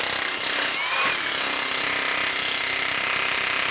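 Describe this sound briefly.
Handheld demolition hammer with a chisel bit chipping up a concrete floor. It hammers steadily and rapidly without a pause.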